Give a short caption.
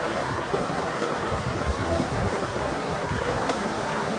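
Woodland stream rushing steadily over stones and small cascades.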